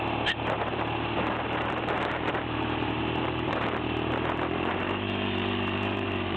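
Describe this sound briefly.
Honda Recon 250 ATV's single-cylinder four-stroke engine running under way.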